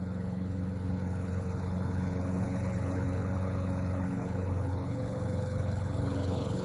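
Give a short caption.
Small gasoline engine of a remote-controlled Murray walk-behind lawn mower running steadily as the mower drives across the grass.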